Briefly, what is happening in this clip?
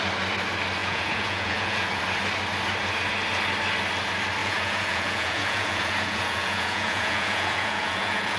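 Southern Pacific diesel-electric freight locomotives running under power: a steady, loud low drone with rail and wheel noise, heard from a car driving alongside the train, so road noise mixes in.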